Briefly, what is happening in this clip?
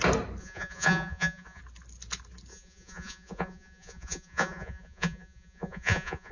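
Plastic wire-harness connectors being handled and pushed onto a refrigerator control board, giving a string of sharp clicks and knocks at irregular intervals, with faint rustling of wires between them.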